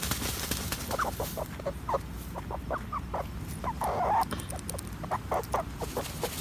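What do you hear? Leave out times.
Young chickens clucking softly in many short calls while dust bathing.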